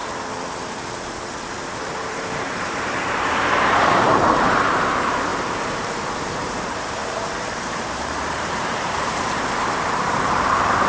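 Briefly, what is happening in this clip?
Automatic rollover car wash gantry running over a car.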